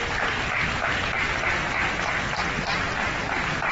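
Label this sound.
applause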